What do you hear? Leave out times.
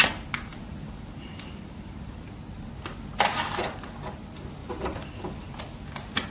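Handling noise from a mobile radio and its programming cable being connected to a computer's USB port: scattered clicks and rustles.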